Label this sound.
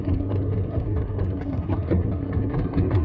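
boat engine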